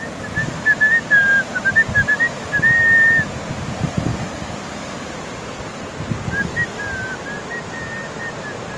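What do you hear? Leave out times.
Someone whistling a short tune in two phrases, the first ending on a held note, over low gusts of wind on the microphone.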